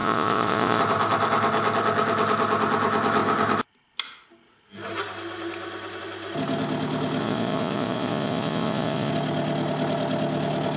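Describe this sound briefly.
Wabeco F1200 milling machine running with a disc-shaped slot cutter cutting a groove into a metal block: a steady machine whine with a fine, rapid chatter from the cutter teeth.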